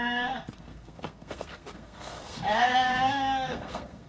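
Zwartbles sheep bleating twice: a short bleat at the start, then a longer, wavering bleat from a little past halfway to near the end.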